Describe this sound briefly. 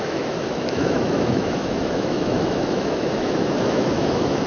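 Small sea swell washing on a rocky shore: a steady, even rush of surf.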